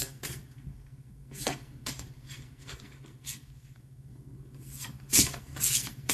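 Oversized tarot cards being shuffled overhand by hand: faint, irregular soft slaps and flicks as packets of large cards drop onto the deck, sparser in the middle. A steady low hum runs underneath.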